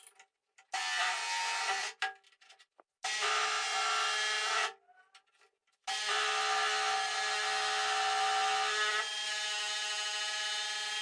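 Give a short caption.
Electric bench scroll saw running in several stretches that start and stop abruptly, with short handling clicks in the quiet gaps between.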